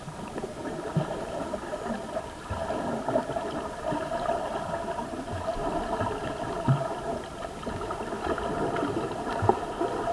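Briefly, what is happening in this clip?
Muffled underwater sound picked up by a GoPro in its waterproof housing: a steady hum over a low watery rumble.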